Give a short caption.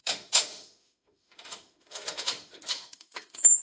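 Steel suspension parts being handled: a welded lower control arm, locking clamp and bolts being taken off a jig, clanking and rattling in several bursts, with one short metallic ping.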